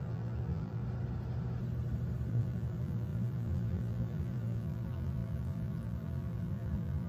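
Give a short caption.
Breaded cutlets deep-frying in oil in a stainless steel saucepan, sizzling and bubbling steadily over a steady low hum.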